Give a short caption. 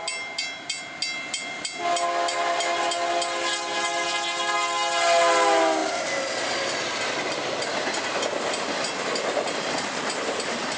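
A railroad crossing bell ringing in steady strokes.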